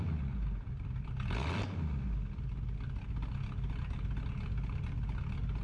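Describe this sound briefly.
A 1939 Ford flathead V8 with twin single-barrel carburettors, heard from behind at the tailpipe, running at idle.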